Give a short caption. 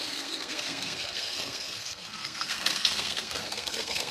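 Battery-powered Plarail Thomas the Tank Engine toy train running on plastic track.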